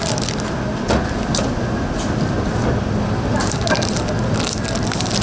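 Paper sandwich wrapper crinkling and rustling as it is folded and pressed around a sandwich by gloved hands, in scattered crackles over a steady low hum.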